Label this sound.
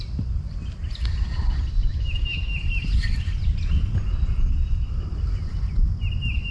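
bird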